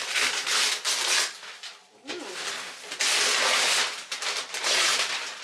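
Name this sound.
wrapping paper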